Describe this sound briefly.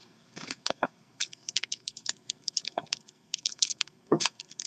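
Small plastic bags of diamond painting drills crinkling and clicking as they are handled and sorted, in short irregular bursts.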